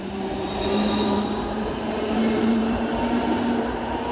Sound effects > Vehicles
tram rain 08
tram, motor, rain